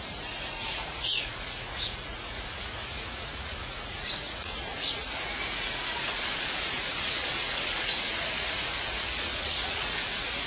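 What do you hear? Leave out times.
Outdoor nature ambience.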